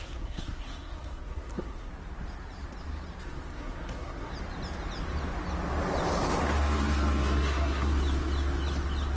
cologne, spichernstrasse, verkehr, morgens
stereofeldaufnahmen im september 07- morgens
project: klang raum garten/ sound in public spaces - in & outdoor nearfield recordings